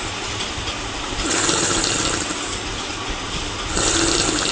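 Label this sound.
breathing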